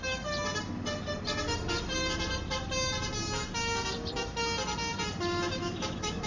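Indonesian "telolet" multi-tone bus horn playing a rapid tune, its held notes stepping up and down in pitch, over the steady low rumble of a moving coach bus.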